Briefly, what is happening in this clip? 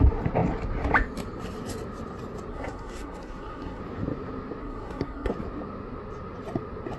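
Holographic trading cards being flipped and slid against one another in the hands, a faint scraping with soft ticks.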